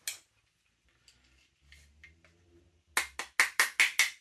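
A quick run of sharp taps, about four a second, starting about three seconds in: a pin being knocked out of an airsoft AK rifle's gearbox. A single click comes shortly after the start, with faint handling noise before the tapping.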